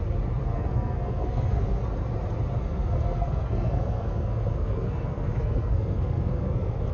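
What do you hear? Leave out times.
Steady road and engine noise inside a moving car's cabin, mostly a low rumble of tyres and engine.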